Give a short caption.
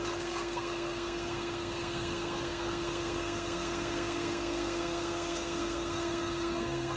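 Home-built CNC router milling foam: the spindle gives a steady whine, while the Nema 23 stepper motors sing in short tones that jump and glide in pitch as the axes change direction.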